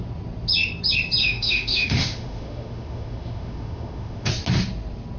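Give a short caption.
Boxing gloves punching a hanging rubber tyre.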